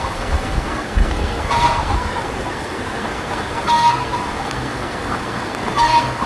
Walking Festival of Sound
13 October 2019
Ouseburn Farm sounds
North East England, England, United Kingdom